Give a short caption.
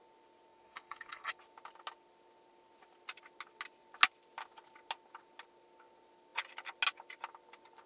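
Steel router bits clinking as they are handled and set down on a wooden board and benchtop, along with the clatter of their plastic packaging, in irregular clusters of sharp clicks. A faint steady hum runs underneath.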